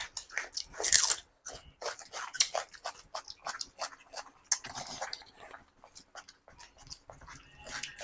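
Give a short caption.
Close-miked eating by hand: chewing and lip-smacking on mouthfuls of chicken curry and rice, with fingers working through the rice on the plate, a dense run of small wet clicks and short squelches.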